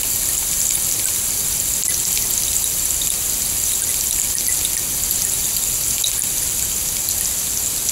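Rainstick sounding faintly: a soft hiss with sparse, scattered light ticks like a thin trickle of rain, a few slightly louder ticks standing out.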